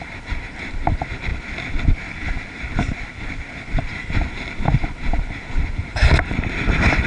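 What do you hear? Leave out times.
Footsteps walking through dry grass, with clothing and a tracking line rustling against a body-worn camera and some wind on the microphone.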